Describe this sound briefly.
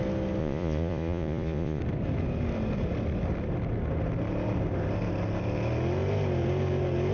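Onboard sound of a dirt-track sprint car's V8 engine at racing speed.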